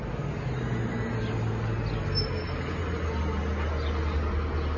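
Street ambience: a vehicle engine hums steadily at a low pitch, dropping slightly in pitch about halfway through, with a few faint bird chirps.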